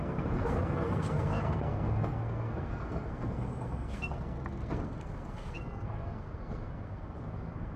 Berlin: Vermessungspunkt Maybachufer / Bürknerstraße - Klangvermessung Kreuzkölln ::: 10.08.2011 ::: 10:51